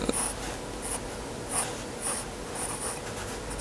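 Pencil drawing on a sheet of paper: faint scratching in a series of short curved strokes.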